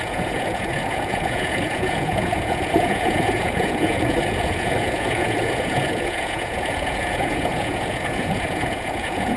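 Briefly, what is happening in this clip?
Underwater pool noise: a steady rushing hiss with bubbling from scuba divers' exhaled air, with a few louder bubbling bursts.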